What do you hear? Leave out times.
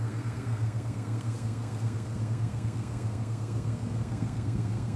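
Motorboat engine running steadily under way, a constant low drone, with wind rushing over the microphone and water noise.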